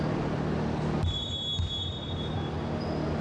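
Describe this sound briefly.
Gym ambience of murmuring spectators and players over a steady low hum.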